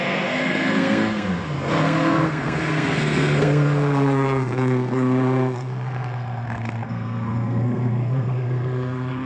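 Rally car engine at high revs, out of sight: its note climbs, drops sharply about a second in, climbs again, then runs more steadily through the second half.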